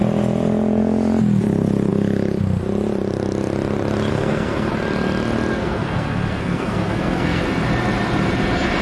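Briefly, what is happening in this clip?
Airbus A320-214's two CFM56 turbofan engines on landing approach passing low overhead.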